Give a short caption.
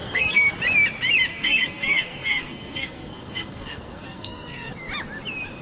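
A steady wash of ocean surf with birds calling over it.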